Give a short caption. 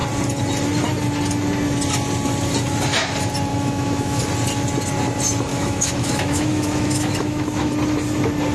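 Sumitomo 490 hydraulic excavator running steadily under the operator's control, its diesel engine and hydraulics loud and close, with a steady whine over the engine sound and a few faint ticks.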